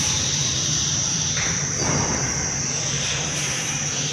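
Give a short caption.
Chalk scratching on a blackboard in short, faint strokes as words are written, over a steady high-pitched whine.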